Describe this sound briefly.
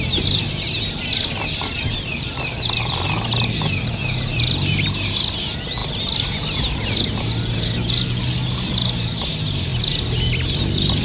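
Many birds chirping and calling at once, a dense steady chorus.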